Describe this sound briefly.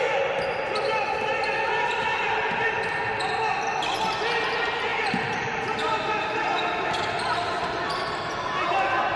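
A basketball dribbled on a hardwood court in a large echoing hall, with players and coaches calling out.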